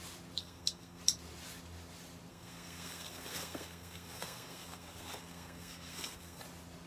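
Spring thread snips clicking shut three times in quick succession, about half a second in, as threads are trimmed on a neoprene wetsuit, with soft handling of the neoprene afterwards. A steady low hum runs underneath.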